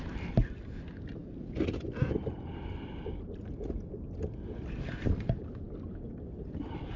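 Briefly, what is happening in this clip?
Water washing and lapping against a plastic kayak hull, a steady low rush, with a few dull knocks now and then.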